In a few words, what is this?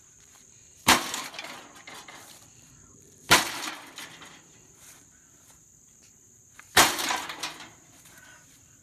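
sledgehammer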